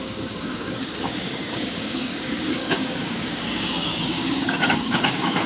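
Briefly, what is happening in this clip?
Sany SY215C hydraulic excavator's diesel engine and hydraulics running steadily under load as it fells and uproots oil palms, with a few sharp cracks and knocks of palm trunks and fronds breaking.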